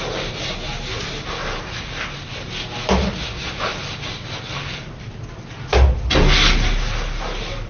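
Hand plastering with a trowel and bucket of mortar: the trowel scrapes mortar out of the bucket and slaps it onto the wall. Three sharp knocks stand out, the middle one followed by a short scrape.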